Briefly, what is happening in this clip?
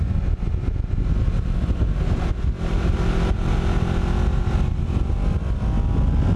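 Kawasaki Ninja 650R parallel-twin engine heard on-board while riding.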